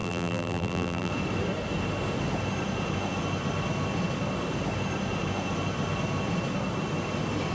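CTA "L" elevated train running at the platform: a steady rumble with a constant high-pitched whine over it.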